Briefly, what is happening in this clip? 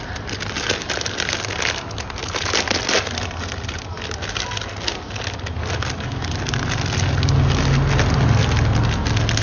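Plastic instant-noodle packets and foil seasoning sachets crinkling and rustling as they are handled and torn open, in irregular crackly bursts. A steady low hum runs underneath.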